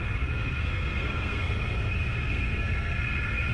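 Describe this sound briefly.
Suzuki GT185 two-stroke twin motorcycle engine running under way, with heavy wind rumble on the microphone.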